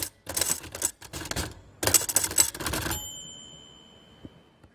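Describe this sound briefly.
Typewriter keys clacking in quick runs.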